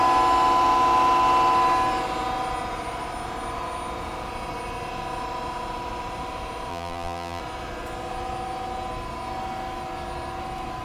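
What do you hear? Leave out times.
Reishauer RZ 301-AS CNC gear grinder running under power.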